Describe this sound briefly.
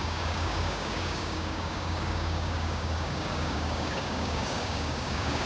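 Steady street traffic noise from a busy city avenue, cars passing with a low engine rumble.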